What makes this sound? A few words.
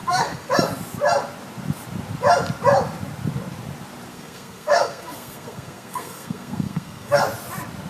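dog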